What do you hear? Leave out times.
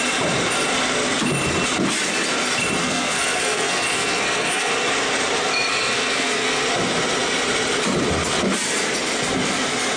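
Stamping press running a progressive deep-drawing die.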